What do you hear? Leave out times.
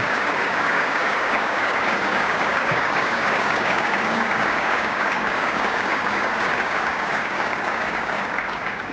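A large standing audience applauding steadily.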